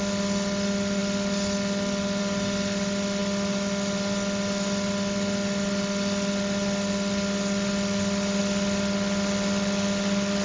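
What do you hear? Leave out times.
Steady electrical hum with several fixed tones over a constant hiss, unchanging throughout: noise from the nest-box webcam's audio feed.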